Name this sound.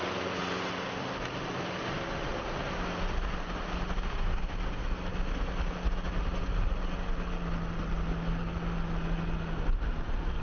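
tractor engine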